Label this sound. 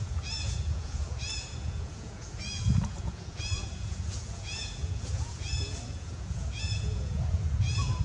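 monkey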